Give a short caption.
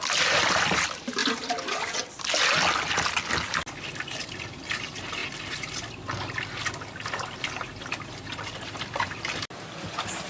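Water trickling and splashing in irregular bursts, with scattered sharp clicks and crackles between them.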